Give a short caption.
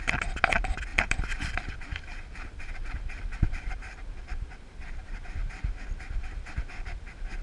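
A dog panting rapidly and steadily, picked up close by a camera strapped to its back.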